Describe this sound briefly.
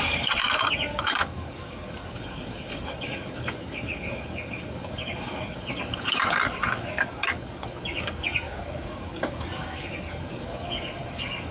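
Metal-on-metal clinks and rattles of a pipe wrench turning a homemade puller on a Cat 3116 cylinder head, pulling out a broken injector sleeve.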